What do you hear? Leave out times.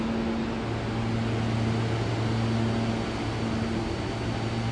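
R160B subway train standing at the platform.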